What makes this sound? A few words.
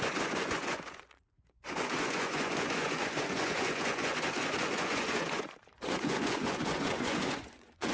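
jug of rocks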